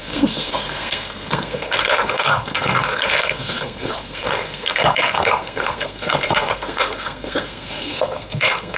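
A dog eating out of a slow-feeder bowl with raised knobs: irregular clicking and clattering of food and bowl as its muzzle works between the knobs, with chewing.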